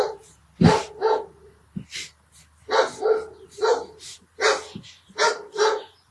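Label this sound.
dog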